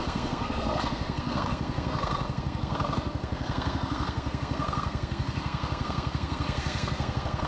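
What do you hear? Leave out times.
Old two-stroke motorcycle engine running as the bike is ridden.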